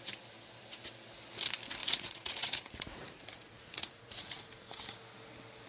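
Paper bag crinkling and rustling in several bursts, loudest about one and a half to two and a half seconds in, as a cat lying in it shifts and is handled.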